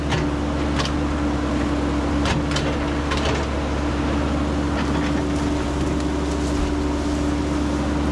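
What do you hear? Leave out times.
Caterpillar 312 hydraulic excavator's diesel engine running steadily under load while its bucket pushes through dense brush, with frequent sharp cracks and snaps of branches breaking.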